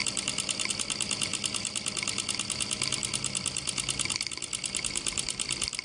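Mamod Centurion 1313C toy steam traction engine running on live steam, its double-acting piston-valve cylinder chuffing in a rapid, even beat as the flywheel spins. The beat eases slightly about two-thirds of the way in.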